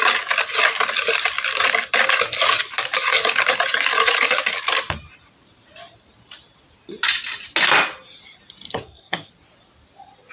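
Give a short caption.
Wire whisk beating cake batter fast in a plastic bowl.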